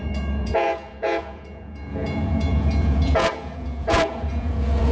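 Nathan K5LA five-chime air horn on a Metra MP36PH-3C diesel locomotive sounding two short blasts about half a second in, then two quick toots a couple of seconds later. After that the locomotive's engine and wheels grow loud as it passes close by.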